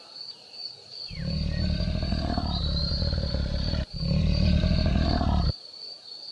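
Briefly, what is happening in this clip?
Wild ambience with a steady high trill and scattered bird chirps, broken by loud, deep roars from a large animal.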